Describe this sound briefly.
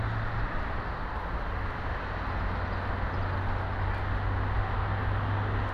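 Steady city street noise, mostly the hum of road traffic, with low engine rumbles from passing vehicles rising and falling.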